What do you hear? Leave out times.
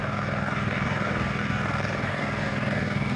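Boat's motor running steadily with a fast, even chug while the boat is under way.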